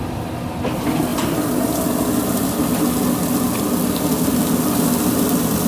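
Redfish fillets and asparagus sizzling on a hot grill grate: a steady sizzle that grows a little about a second in, as the spears are laid on. A single sharp clank comes right at the start.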